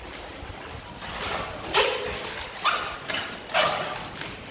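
Latex modelling balloons rubbing and squeaking as they are twisted and bent by hand, with several sharp squeaks between about two and four seconds in.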